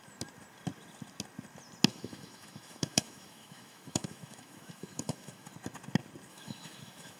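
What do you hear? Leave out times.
Footballs being struck in a control-and-pass drill.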